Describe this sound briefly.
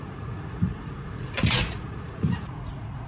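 Kitchen work sounds: irregular knocks and clicks of utensils and dishes, a few louder clunks among them, over a steady low hum.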